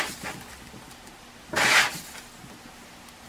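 Plastic 3D-printed bath bomb mold being pushed down and twisted by hand, its halves grinding against the packed bath bomb mix in short gritty scrapes, three times about two seconds apart.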